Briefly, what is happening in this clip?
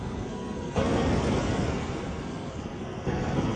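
Loud rushing of tsunami floodwater surging through a street, a dense, steady wash of water noise.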